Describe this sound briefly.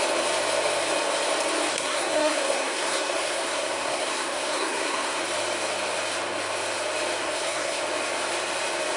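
Benier Diosna SP 160 D spiral mixer running steadily with its bowl empty: the three-phase electric drive motor and the turning spiral hook and bowl make an even mechanical hum.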